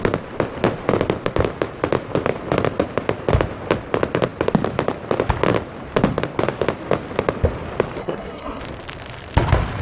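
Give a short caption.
Fireworks display going off: a dense run of rapid bangs and crackles.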